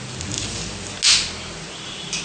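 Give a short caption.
Kinder Joy egg's hard plastic halves and foil seal being handled and opened by hand: a series of sharp, irregular plastic clicks and crinkles.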